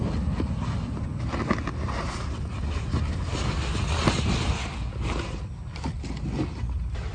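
Nylon compression sack of a Snugpak sleeping bag rustling as it is handled and unstrapped, with scattered clicks from the straps and buckles, loudest about halfway through, and the bag being pulled out near the end. A steady low rumble runs underneath.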